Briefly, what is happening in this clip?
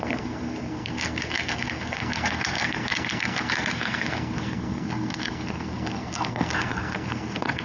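Dog eating dry kibble from a stainless steel bowl.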